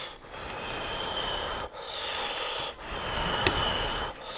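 A man breathing heavily through his nose close to the microphone, about four long breaths in a row.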